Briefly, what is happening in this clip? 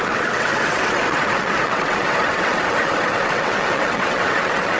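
Ford Econoline van's engine idling steadily, just started on jumper cables.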